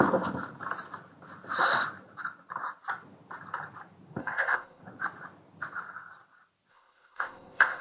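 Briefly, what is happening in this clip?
A sheet of paper being folded into a ribbed accordion fold: paper rustling and fingers scraping along the creases to press them flat, in three stretches broken by short pauses.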